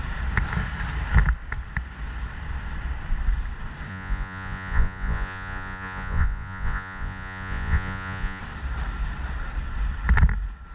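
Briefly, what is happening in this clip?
Mountain bike ridden fast down a dirt trail and over a wooden plank ramp. Wind buffets the microphone throughout, over the bike's rattle and short sharp knocks as the tyres hit bumps and the boards.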